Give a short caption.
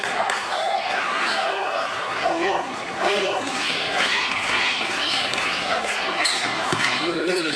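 Live gym sound of a basketball game: the ball bouncing on the hardwood court with many short knocks, and voices calling out, echoing in the hall.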